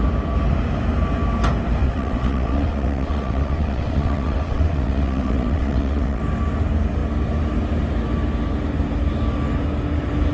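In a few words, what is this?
excavator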